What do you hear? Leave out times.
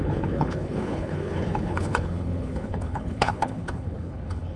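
Scattered light metallic clicks and ticks from a homemade bolt-and-tube piston pin puller and the piston as the piston pin is pressed out of a Honda Lead scooter's piston, with a low hum fading in the background.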